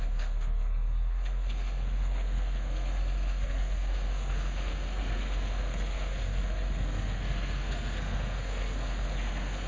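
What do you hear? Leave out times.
Cotton module truck's engine running steadily as it unloads round cotton modules off its back.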